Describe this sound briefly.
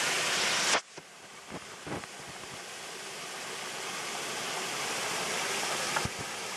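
Stream water rushing over a small weir and down a rocky channel.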